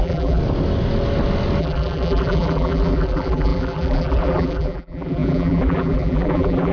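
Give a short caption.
Motorcycle engine running under way, with wind rushing over the microphone.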